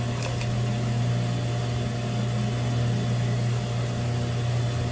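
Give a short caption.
Steady low hum.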